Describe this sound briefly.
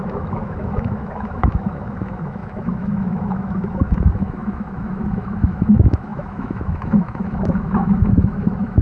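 Muffled underwater sloshing and gurgling picked up by a camera held below the surface.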